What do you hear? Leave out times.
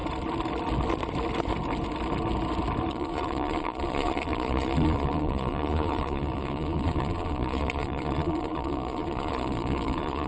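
2010 Specialized Stumpjumper Comp mountain bike descending a dirt singletrack: a steady rush of wind and rumbling tyre noise, with constant rattling and knocking from the bike over the rough trail.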